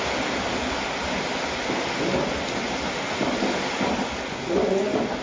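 A steady, loud hiss of noise, like heavy rain, that covers everything, with a person's voice briefly near the end.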